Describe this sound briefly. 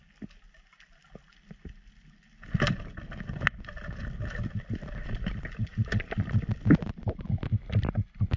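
Underwater sound picked up by a camera in its housing as a spear diver moves.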